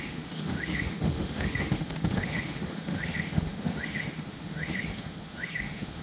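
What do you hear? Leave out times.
Microwave oven on fire.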